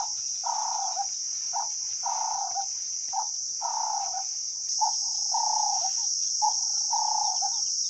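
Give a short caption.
A steady high-pitched insect trill.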